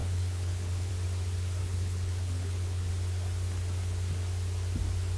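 Steady hiss and low hum of a poor-quality recording microphone's white noise, with a faint knock about five seconds in.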